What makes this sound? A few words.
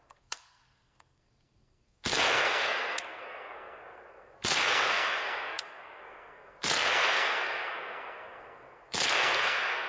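gunshot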